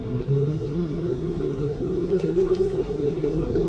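Saab 340B turboprop engine starting up, heard from inside the cabin: a steady hum over a low rumble that grows a little stronger after a second or so.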